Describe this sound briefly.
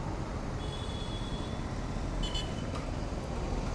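Kawasaki Z900's inline four-cylinder engine idling with a steady low rumble.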